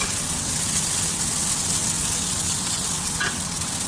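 Shredded cabbage, carrot and rice vermicelli sizzling in oil in a wok, a steady, quiet hiss, with a couple of faint clicks from the stirring.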